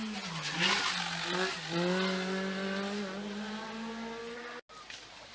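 A race car's engine at full noise as the car passes close by. Its note falls, jumps up about half a second in and again about one and a half seconds in, then holds high and climbs slowly. It cuts off abruptly near the end, and a quieter engine follows.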